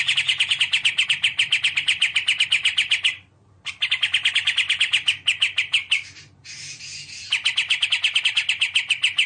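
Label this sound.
songbird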